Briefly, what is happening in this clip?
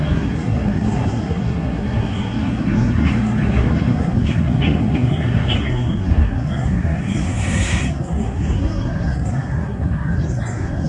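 Outdoor beach ambience: many short bird calls scattered throughout over a steady low rumble.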